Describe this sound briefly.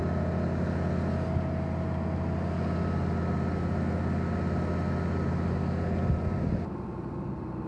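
Heavy diesel engine of a mobile crane running steadily, a low hum with an even drone.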